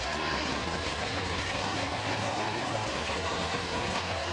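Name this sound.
truck engine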